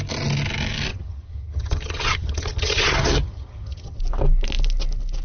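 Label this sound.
Velcro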